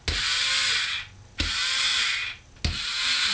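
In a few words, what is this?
cookie press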